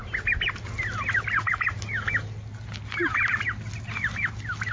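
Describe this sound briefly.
A backyard flock of chickens and turkeys calling.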